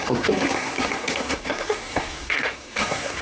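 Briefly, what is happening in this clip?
Cellophane-wrapped TDK SA-X 90 cassettes being handled in their cardboard ten-pack box as one is pulled out: a run of light, irregular plastic clicks, taps and rustling scrapes.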